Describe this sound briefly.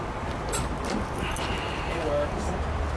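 Car key jangling and clicking in the trunk lock of a 1966 Ford Mustang fastback as the trunk latch is worked open: a few sharp metallic clicks.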